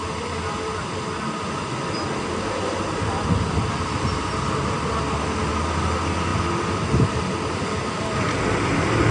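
Steady fan noise at a workbench, with a few soft knocks about 3.5 and 6.9 seconds in.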